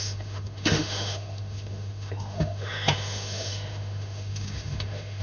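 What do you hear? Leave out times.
Scattered handling noises of tabletop craft work: light knocks, rustles and plastic clicks as a plastic craft-glue bottle is picked up, opened and squeezed. A steady low hum runs underneath.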